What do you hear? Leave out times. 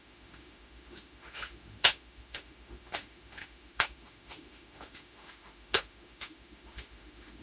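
Rubber slide sandals slapping on concrete steps during repeated step-ups and step-downs.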